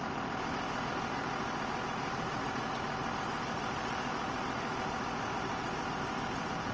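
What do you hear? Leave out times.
An engine idling steadily, an even drone with no change in speed.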